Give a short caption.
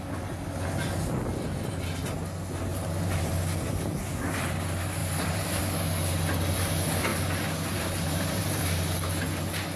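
Diesel engines of demolition excavators, including a high-reach rig, running steadily under load, with irregular crunching and clatter of concrete and brick as the hydraulic jaws bite into the wall and debris falls.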